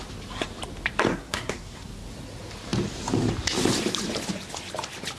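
Hands massaging bare skin: irregular slaps and taps, with a louder rubbing swish about three and a half seconds in.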